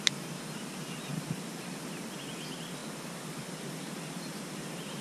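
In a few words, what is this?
ambience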